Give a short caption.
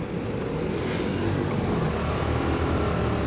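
Motor scooter engine running while riding in dense city traffic, with cars and a bus close alongside.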